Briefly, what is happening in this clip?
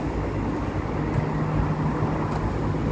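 Steady road traffic noise from an expressway, with wind on the microphone.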